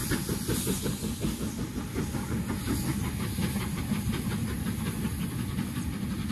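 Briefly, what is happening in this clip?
Two steam locomotives double-heading a train of Mk1 coaches through a station.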